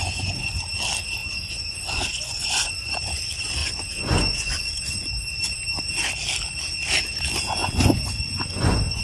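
Steady, high-pitched insect drone of forest crickets or cicadas, with scattered light clicks and rustles throughout.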